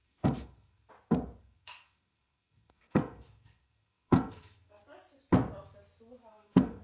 Recorded during inhouse construction work with H2N, no editing.